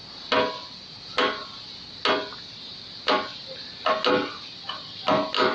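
Contact-breaker points of a Citroën 2CV flat-twin engine being flicked open by hand with a tool, the ignition switched on, to check for a spark after the points got wet. Each flick is a sharp metallic click, about one a second at an uneven pace.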